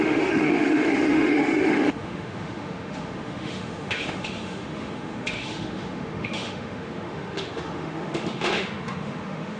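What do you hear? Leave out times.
Stir-frying noodles in a wok.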